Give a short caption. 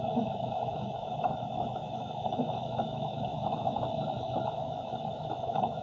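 Muffled underwater ambience picked up by a camera resting on the sea floor: a steady hum with light, scattered crackling ticks.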